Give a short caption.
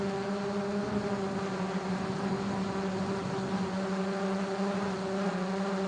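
DJI Mavic 2 quadcopter's propellers buzzing steadily in flight, heard up close from a camera mounted on top of the drone. It is a loud, even hum whose pitch wavers only slightly as the drone flies.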